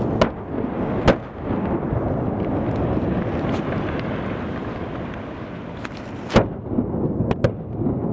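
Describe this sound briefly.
Aftermath of a dynamite blast on a rock cliff: blasted rock and debris falling down the cliff face in a continuous loud rumble. Several sharp cracks stand out through it.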